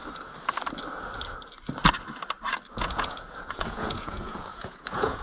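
Climbing rope being handled, with light rustling and scattered small clicks and clinks of metal climbing hardware such as carabiners. The loudest is a sharp click about one and a half seconds in.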